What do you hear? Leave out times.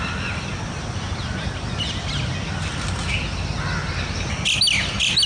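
Early-morning birds calling and chirping.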